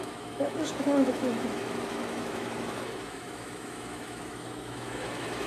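A steady mechanical hum with a few constant low tones. A faint voice is heard briefly about half a second in, and the hum cuts off suddenly near the end.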